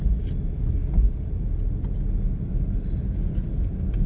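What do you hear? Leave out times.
Steady low rumble of a car driving along a paved road, heard from inside the cabin, with a few faint ticks.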